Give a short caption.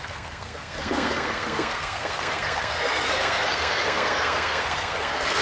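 Ocean waves washing in and out in slow, hissing swells.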